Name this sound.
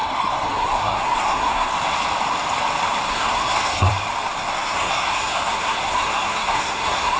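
rapids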